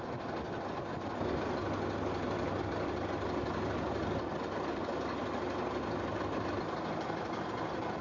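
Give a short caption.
Boat engine running loudly and steadily.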